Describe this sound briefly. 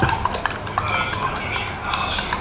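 Green plastic chopsticks and a metal spoon tapping and scraping against a ceramic noodle bowl while stirring noodles: a scatter of small clicks.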